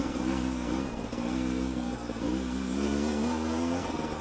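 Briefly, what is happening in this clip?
Two-stroke engine of a Rieju MR 300 Pro dirt bike under way, revving up and down again and again as the throttle is worked.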